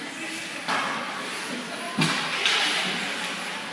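Ice hockey play on an indoor rink: a sharp knock about a second in and a heavier thud just after two seconds, among general rink noise and spectators' voices.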